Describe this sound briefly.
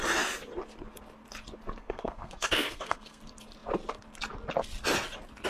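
A person chewing and crunching food in irregular bites.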